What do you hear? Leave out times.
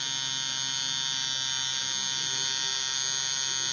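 Tattoo machine buzzing at the skin.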